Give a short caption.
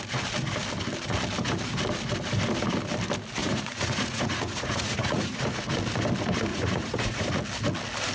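Clear plastic packing wrap crinkling and rustling as it is handled and pulled off the parts.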